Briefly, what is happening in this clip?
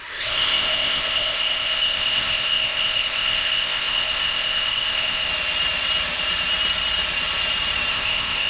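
Cordless drill run at high speed, spinning a buffing pad against a glass cooktop smeared with cooktop cleaner.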